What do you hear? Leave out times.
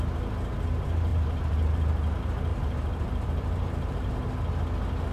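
Karosa B 741 natural-gas articulated bus idling at a standstill with a steady, even engine hum.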